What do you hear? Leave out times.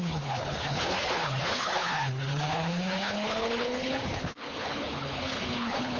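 Competition rally car engines at full throttle, one car after another: the engine pitch repeatedly climbs as each car revs out and drops at each gear change, with abrupt cuts between passes.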